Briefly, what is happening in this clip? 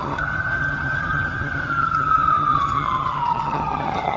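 Fire engine siren wailing in long, slow sweeps that slide down in pitch.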